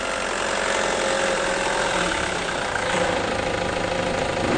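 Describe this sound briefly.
Car engine running steadily.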